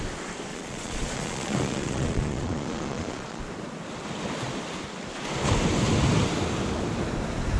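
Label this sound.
ocean waves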